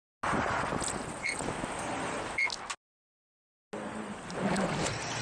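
Two short snippets of street background noise with scattered clicks and knocks, each broken off abruptly into dead silence by edit cuts.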